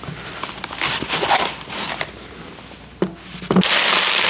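Soft rustling of a cloth dust bag, then loud crinkling and rustling near the end as packing tissue paper is pulled out from under the straps of a pair of sandals.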